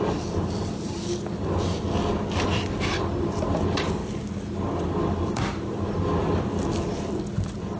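Kitchen knife slicing through raw pork shoulder butt: soft, wet cutting and squishing of the meat, with a few sharp clicks, the loudest a little past halfway. A steady low hum runs underneath.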